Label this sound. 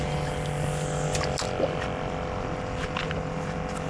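motor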